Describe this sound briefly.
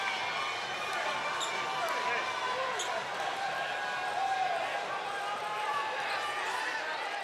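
Steady noise of a large arena crowd, many indistinct voices overlapping, with a few faint sharp ticks.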